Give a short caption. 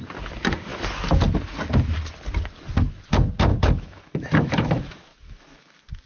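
Wooden club striking a fish held against the boat.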